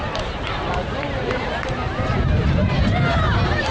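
Many overlapping children's voices calling out and chattering, several people at once. A low rumble, typical of wind on the microphone, grows louder about halfway through.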